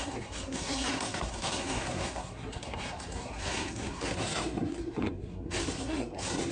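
Knife and fork cutting a T-bone steak in a black plastic takeout container: quiet, uneven scraping with small clicks of the cutlery against the plastic.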